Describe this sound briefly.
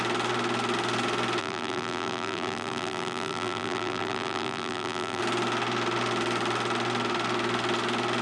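Steady whir and hum of a film projector running.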